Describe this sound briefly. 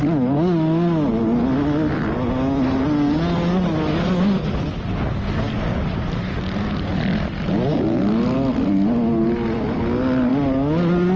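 Motocross motorcycle engine heard from an on-board camera, revving hard with its pitch climbing and dropping again and again as the throttle opens and closes around the track, over steady wind and track noise.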